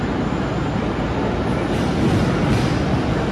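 Melbourne Metro electric suburban train moving on the station tracks, its wheels and running gear making a loud steady rumble on the rails that grows louder about two seconds in.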